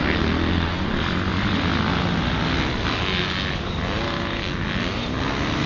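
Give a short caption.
Motocross bikes racing, several engines overlapping, their pitch rising and falling as the riders open and close the throttle.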